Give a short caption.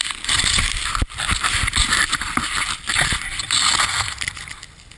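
Skis sliding and scraping through snow, with wind rushing over the microphone. The first stretch is fairly quiet.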